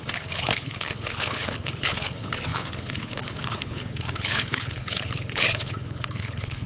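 Plastic instant-noodle seasoning packets crinkling as they are torn open and squeezed out over a pot of boiling noodles, many small irregular rustles and crackles, over a steady low hum.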